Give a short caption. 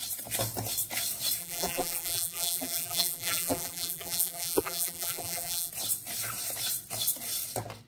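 Split moong dal being dry-roasted and stirred with a wooden spatula in a metal kadai.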